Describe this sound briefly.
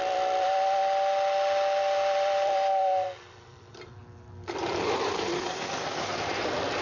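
Whistle of a postwar Lionel 6026W whistling tender blowing two long two-note blasts.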